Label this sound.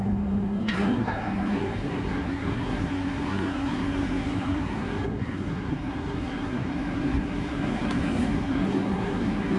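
ship engine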